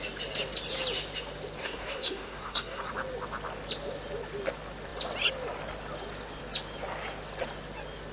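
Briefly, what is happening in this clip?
Natural waterhole ambience: a steady high-pitched insect drone.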